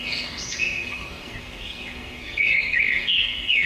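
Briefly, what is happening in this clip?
Birds chirping.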